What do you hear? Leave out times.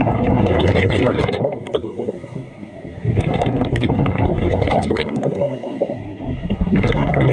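Scuba diver breathing underwater through a regulator: about seven breaths, each a loud, bubbling rush of exhaled air, with quieter inhalations between.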